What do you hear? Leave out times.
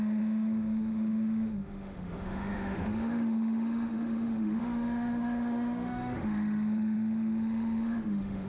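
Race-tuned Lada 2101's four-cylinder engine running hard at high revs, heard from inside the cabin.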